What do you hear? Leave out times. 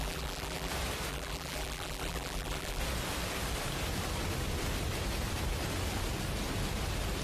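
Pouring rain: a steady, even hiss with no distinct drops standing out, over a low rumble that swells and fades.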